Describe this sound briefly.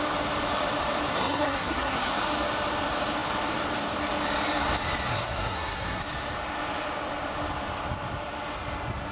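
Freight train with a coupled pair of EF64 electric locomotives rolling past on the rails.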